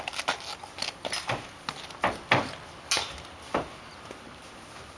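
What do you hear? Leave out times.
Horse's hooves clopping on pavement while a motorcycle passes with a falling hum.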